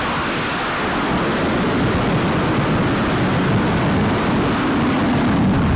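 F/A-18's twin jet engines at full power with afterburners lit for a catapult launch: a loud, steady roar.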